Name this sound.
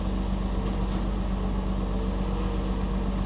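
diesel engine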